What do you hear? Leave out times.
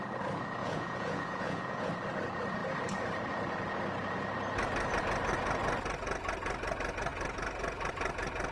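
Truck engine running.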